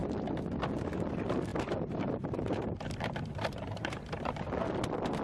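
Wind buffeting the microphone on an open boat at sea, a dense rushing noise broken by many irregular clicks and knocks.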